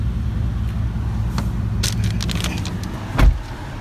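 A steady low rumble with a few light clicks, then one short, loud thump about three and a half seconds in, at a car's open driver's door.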